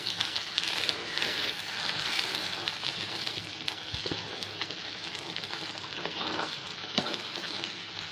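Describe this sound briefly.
Sarson ka saag sizzling in a pan on the stove as it is stirred with a spatula, with the spatula scraping through it and now and then knocking against the pan.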